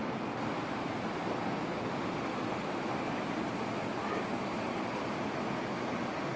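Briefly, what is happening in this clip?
Water pouring steadily into a carp pond from an inlet spout, a constant even rush.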